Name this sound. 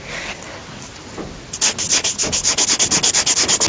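pen on paper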